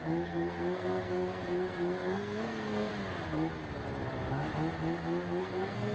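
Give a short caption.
Arctic Cat snowmobile engine running under way through deep snow, its pitch rising and falling again and again as the throttle is opened and eased off.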